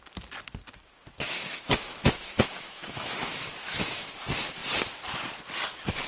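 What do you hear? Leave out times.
Rustling of nylon and fabric camping gear being handled and laid out in a tarp shelter on a closed-cell foam sleeping pad, with sharp taps and knocks in between.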